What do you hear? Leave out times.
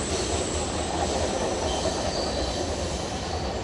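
Freight cars of a CN train rolling past on curved track, with a steady loud rumble of steel wheels on rail.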